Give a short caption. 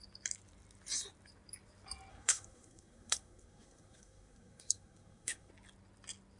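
A person eating close to the microphone.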